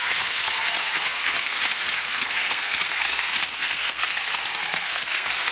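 An audience applauding steadily: dense clapping with a few faint sliding tones over it.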